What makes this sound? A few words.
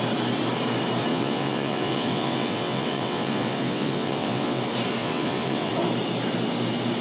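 background hum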